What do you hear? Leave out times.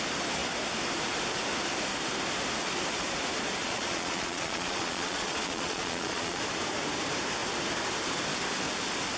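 A tall waterfall plunging down a rock face, making a steady, loud rushing roar of falling water.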